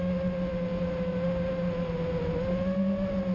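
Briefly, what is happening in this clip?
iFlight Nazgul5 FPV quadcopter's brushless motors whining steadily in forward flight, heard from the onboard camera.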